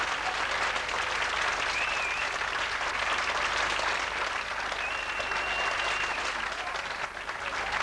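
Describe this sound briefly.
A hall audience applauding.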